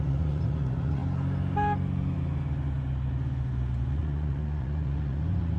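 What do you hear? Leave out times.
Jeep engine running steadily at low speed while one Jeep pulls another out of the snow on a recovery strap.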